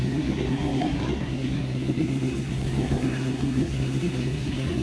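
Classic Mini's four-cylinder A-series engine running at steady, raised revs, held there with the car waiting to launch from the hill-climb start line.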